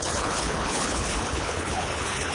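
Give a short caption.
Small sea waves washing onto a shingle beach: a steady hiss of water, swelling and easing gently.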